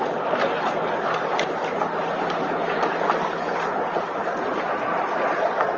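Water rushing and lapping against the hull of a small boat moving through light chop, a steady wash with small splashes now and then.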